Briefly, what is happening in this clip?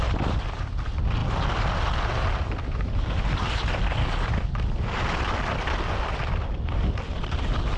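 Skis scraping and hissing over packed, chopped-up snow.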